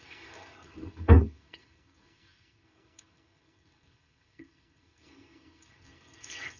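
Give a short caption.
Hands working hair into a French braid: soft rustling with small metallic clicks and jingles from a chain bracelet and ring.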